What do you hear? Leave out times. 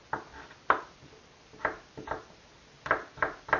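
Chef's knife dicing a potato on a wooden cutting board.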